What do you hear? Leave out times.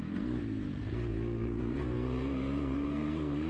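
2019 Husqvarna FC350 motocross bike's four-stroke single-cylinder engine, heard close up on board while being ridden hard around a dirt track. Its pitch repeatedly climbs as the throttle opens and falls away as it is shut off.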